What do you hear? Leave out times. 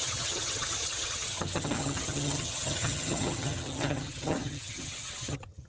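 Water spraying from a bait tank's pump spray bar and splashing into the tank, a steady rushing hiss.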